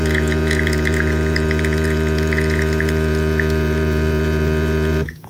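Single-serve coffee machine's pump humming steadily while it dispenses coffee into a mug, with faint crackling of the stream and froth; the pump cuts off suddenly about four and a half seconds in as the brew finishes.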